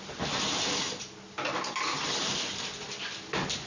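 Metal kitchen utensils rattling and clinking while a utensil drawer is rummaged through to fetch a spatula, with a sharp knock near the end.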